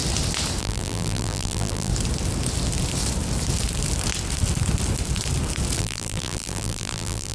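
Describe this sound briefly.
Prescribed fire burning through dry, tall prairie forbs such as goldenrod: steady crackling with many sharp pops scattered throughout.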